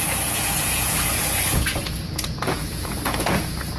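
Kitchen tap running, then shut off about halfway through, followed by a few light knocks, the loudest near the end.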